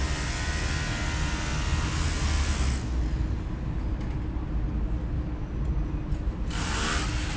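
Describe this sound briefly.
City street traffic.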